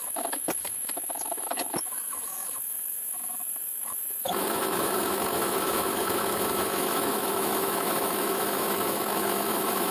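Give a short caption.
CNC milling machine running while drilling holes in a perspex sheet, a steady mechanical buzz with a hiss from its stepper motors.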